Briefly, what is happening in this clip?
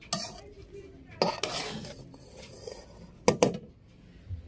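Metal spoon scraping and clinking against a metal cooking pot as cooked biryani rice is turned and mixed. After a quiet start come several separate scrapes and sharp clinks.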